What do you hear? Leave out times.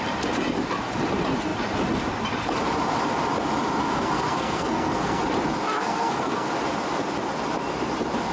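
Diesel shunter's engine running as it hauls a rake of goods wagons past, with the wagons' wheels clicking over the rail joints as they roll by.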